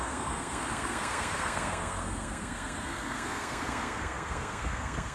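Wind buffeting the microphone over the low rumble of a train running along the tracks in the distance.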